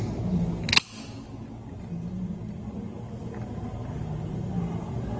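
Aluminium can of sparkling water being opened: two sharp cracks of the pull tab about a second apart, each followed by a short hiss of escaping gas. Near the end the sparkling water is poured over ice in a plastic cup.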